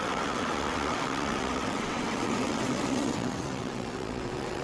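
Large Caterpillar diesel generator set engine running just after starting, a loud steady engine noise that swells to its loudest about two and a half seconds in and then settles to an even run.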